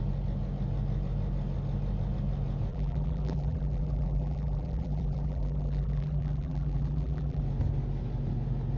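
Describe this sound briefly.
Steady low mechanical hum inside an enclosed Ferris wheel gondola, unchanging throughout.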